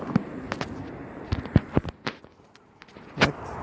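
Footsteps on pavement with knocks from the handheld phone as a person walks: irregular sharp clicks and scuffs, about seven in all, with a short quiet spell about two and a half seconds in.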